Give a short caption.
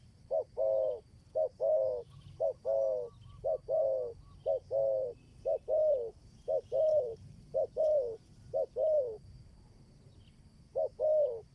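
Spotted dove cooing.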